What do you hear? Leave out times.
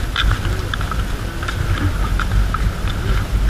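Footsteps in flip-flops on wooden dock boards.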